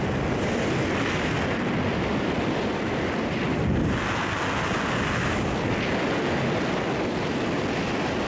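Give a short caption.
Wind rushing steadily over a body-mounted camera's microphone during a parachute descent, swelling into louder gusts several times.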